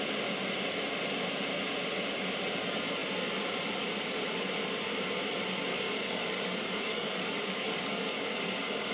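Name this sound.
lathe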